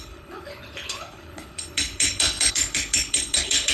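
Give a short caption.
Rapid light hammer taps, metal on metal with a ringing clink, driving new greased oil seals into a Toyota Beams 3S-GE engine.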